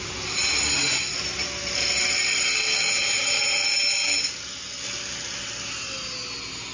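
Handheld angle grinder cutting a groove into the underside of a stone countertop: a short first pass, then a steady whining cut of about three seconds. The cut stops suddenly about four seconds in, and the grinder's pitch falls as it winds down.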